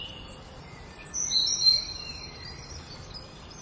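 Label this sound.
bird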